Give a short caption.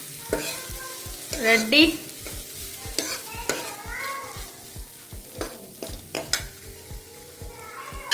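Steel ladle stirring corn kernels in a frying pan, with repeated irregular scrapes and knocks of the ladle against the pan over the light sizzle of frying.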